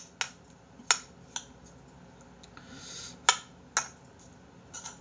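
Metal spoon clinking against a bowl while eating: about seven sharp, separate clinks at uneven intervals.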